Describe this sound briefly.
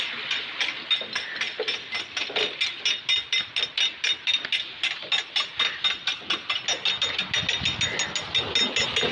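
Hand-pushed Persian wheel (rahat) turning over a well.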